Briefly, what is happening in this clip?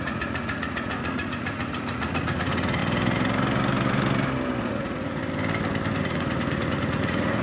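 DK2 OPC506 wood chipper's Kohler gas engine starting up and running, very noisy: it catches at once with rapid firing.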